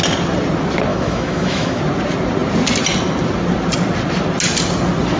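Scattered sharp metal clicks and clinks as bolts and parts are handled against the steel housing of a robot arm's gear reducer, about six in all; the loudest comes near the end and leaves a brief high ring. A steady low hum runs underneath.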